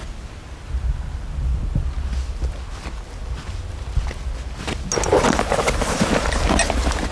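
Footsteps through grass with clothing rustling, growing into louder rustling about four and a half seconds in.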